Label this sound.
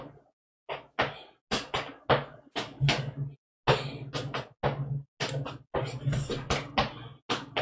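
footsteps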